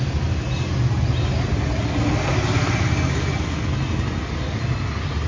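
Road traffic: a motor vehicle's engine rumbling close by, the sound swelling briefly in the middle.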